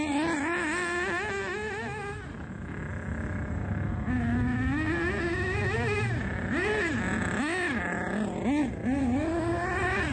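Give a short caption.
Two-stroke .28 nitro glow engine of a Thunder Tiger EB4 S3 RC buggy, running on 16% nitro fuel. It revs up and down over and over as the buggy is driven along the path, with its pitch climbing on each long acceleration run and falling again when the throttle is let off.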